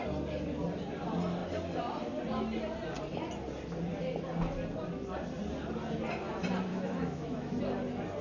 Maastricht, Pays-Bas - Noisy bar
A noisy and very busy bar during the lunchtime.
Maastricht, Netherlands